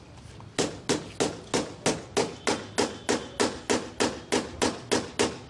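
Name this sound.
hammer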